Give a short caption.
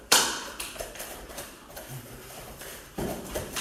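No-gi grappling on foam mats: bare feet shuffling, hands slapping at grips, and bodies hitting the mat.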